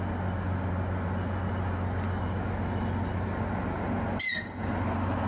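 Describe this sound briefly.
DR1B diesel multiple unit approaching slowly.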